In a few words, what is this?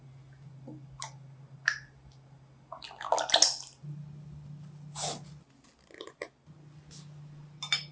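pouring liquid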